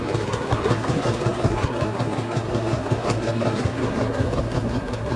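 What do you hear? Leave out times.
Small farm tractor engine running steadily with a dense, even beat under load.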